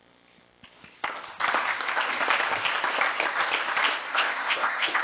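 Audience applause. It starts about a second in after a moment of near silence, quickly fills out into dense clapping, and keeps going.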